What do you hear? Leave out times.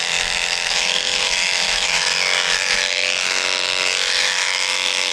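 Corded electric dog-grooming clippers running at a steady buzz.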